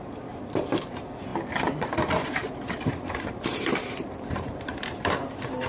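Handling noise from a plastic-wrapped coffee dripper and its cardboard box: irregular knocks and rustling, the sharpest knocks about half a second in and near the end.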